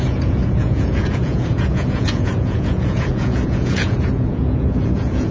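A steady low hum, with rubbing and scraping from hands working a tape against a pipe and handling a kitten; two sharper scrapes stand out about two and four seconds in.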